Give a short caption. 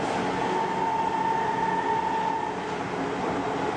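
Steady rumble and rush of an SMRT C151 metro train heard from inside the passenger car as it runs through the tunnel.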